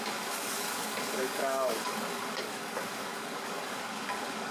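Sweet-and-sour sauce with vegetables sizzling steadily in a nonstick wok while a wooden spatula stirs it, with a few sharp taps of the spatula against the pan.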